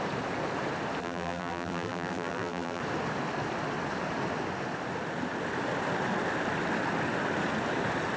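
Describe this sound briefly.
Small mountain torrent rushing over boulders through a cascade of white water, a steady rush.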